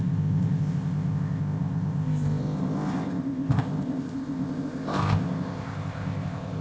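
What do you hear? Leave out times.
Dodge Challenger R/T's 5.7-litre Hemi V8 heard from inside the cabin while driving in town traffic. Under the steady drone its pitch rises and falls several times as the car accelerates and eases off.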